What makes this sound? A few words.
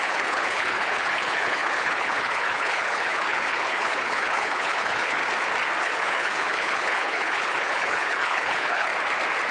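applause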